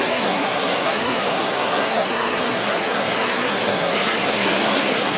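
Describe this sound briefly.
Sea surf washing onto a beach: a steady, even hiss of breaking water.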